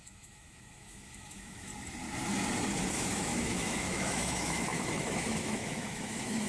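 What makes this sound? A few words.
passenger train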